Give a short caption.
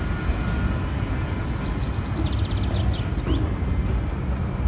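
A steady low outdoor rumble.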